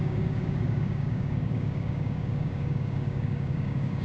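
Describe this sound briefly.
Mercedes-Benz O 405 G articulated bus's diesel engine running steadily with a low, even hum, heard from on board, with a few faint clicks and rattles.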